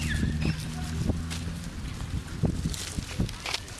via Ovidio, Parabiago, Parco via Ovidio
Parco in Via Ovidio